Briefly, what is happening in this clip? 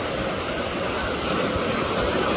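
Small sea waves breaking and washing at the shoreline in a steady rush, with the mixed voices of many bathers underneath.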